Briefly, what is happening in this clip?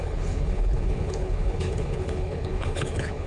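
Metal spoon scooping rice and tapping against a plastic takeaway container, a few scattered soft clicks over a faint steady hum.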